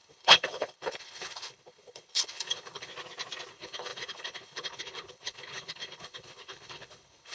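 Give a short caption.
Wooden blocks being set down, knocked together and lifted off the steel bars of a homemade bar clamp: sharp wooden clacks and knocks in clusters, with quieter stretches of scraping and rubbing in between.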